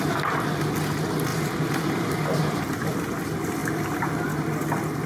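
A steady low mechanical hum, with faint wet squelches and clicks from hands kneading marinated chicken pieces in a large aluminium pot.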